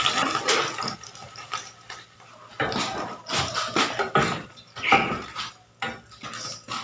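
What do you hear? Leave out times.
Eggs sizzling in an oiled frying pan while a spatula scrapes and turns them, with a few clinks of the utensil on the pan.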